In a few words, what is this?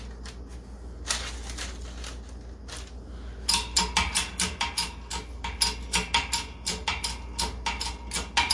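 rosin press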